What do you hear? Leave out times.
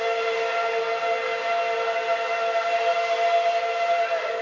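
Railroad passenger cars clattering past on the track.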